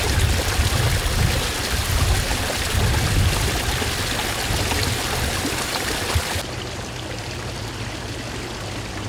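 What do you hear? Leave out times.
Water from a small rock waterfall splashing steadily into a backyard pond.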